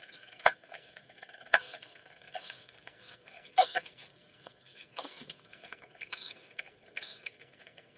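Razor blade cutting and scraping through a cardboard port tube inside a subwoofer cabinet: light, irregular scratching with a few sharp clicks, the loudest about a half, one and a half and three and a half seconds in.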